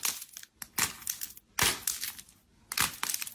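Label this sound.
slime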